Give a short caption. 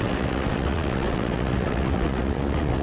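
Sea surf breaking and washing up a sandy beach: a steady rush of waves, swelling slightly a few times.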